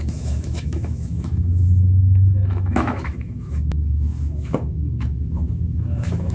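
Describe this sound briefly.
Hands handling a cardboard gift box as the ribbon comes off and the lid is opened: scattered taps and rustles, over a loud low hum that swells and fades.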